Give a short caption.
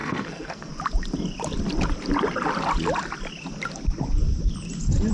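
Kayak paddle strokes in calm river water: quiet dipping and dripping splashes, with a few light knocks scattered through.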